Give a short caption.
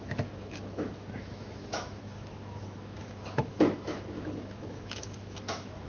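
Screwdriver working a terminal screw on a plastic DIN-rail motor braking unit while wires are handled: faint, scattered, irregular clicks and ticks.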